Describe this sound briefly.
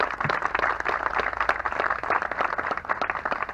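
A small seated audience clapping and applauding.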